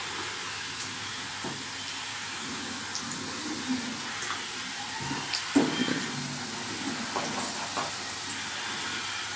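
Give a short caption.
Squares of maida dough (shakkar pare) deep-frying in hot oil in a kadhai, with a steady sizzle. Occasional light clicks and taps come as they are stirred with a wooden spatula.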